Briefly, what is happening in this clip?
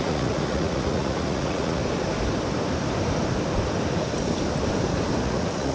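Steady rushing of the Yoshino River's fast main-stream current, with a few short faint clicks over it.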